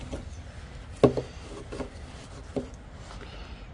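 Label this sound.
knife sharpener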